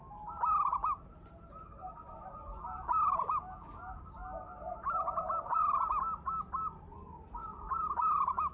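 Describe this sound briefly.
Zebra doves (perkutut) cooing.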